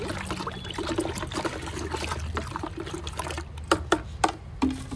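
A stick stirring rice-starch water and mustard oil cake in a plastic bucket, the frothy liquid sloshing and splashing as it is mixed into liquid fertilizer. Three sharp knocks about four seconds in.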